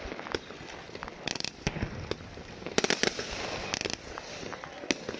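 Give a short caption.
Fireworks going off: many sharp bangs from aerial shells at irregular intervals, some in rapid clusters.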